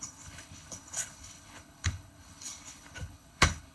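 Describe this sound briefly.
Dough being kneaded by hand in a stainless steel mixing bowl: soft rubbing and light knocks, with a few dull thumps as the dough is pressed down against the bowl.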